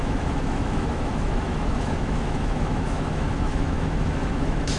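Steady road rumble of a car driving on a highway, heard from inside the cabin, with a short hiss about four and a half seconds in.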